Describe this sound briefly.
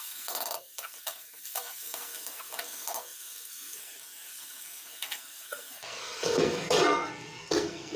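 Metal spatula stirring and scraping chicken and onions in an aluminium kadhai while the food sizzles as it fries.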